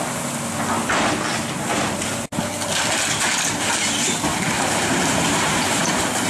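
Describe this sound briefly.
Hydraulic excavator demolishing a wood-framed building: its diesel engine runs steadily under load while timber and roofing crunch and crack as the structure is pulled apart, over the steady hiss of a hose spraying water on the debris.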